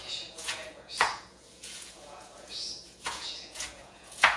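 Kitchen knife rough-chopping spinach and ham on a wooden cutting board: a handful of sharp, irregular strikes, the loudest about a second in and near the end.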